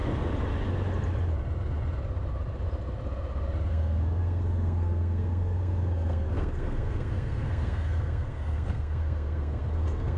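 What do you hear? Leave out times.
Steady low rumble of a vehicle travelling along a road.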